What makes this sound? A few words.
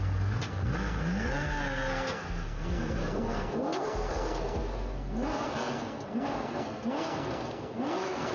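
car engine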